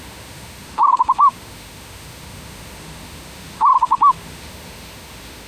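Zebra dove (merbok) cooing: two short phrases about three seconds apart, each a quick run of four or five notes.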